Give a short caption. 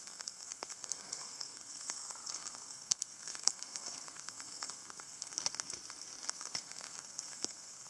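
Footsteps crunching and rustling through dead leaves and gravel on a woodland path, a steady run of irregular small crackles with a few sharper snaps.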